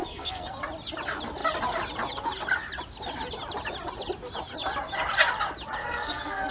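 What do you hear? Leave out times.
A farmyard flock of chickens feeding: hens clucking in the mid range under a constant chatter of high, quick, falling peeps.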